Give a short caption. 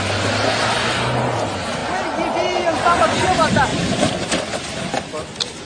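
A van's engine running as it drives across lake ice.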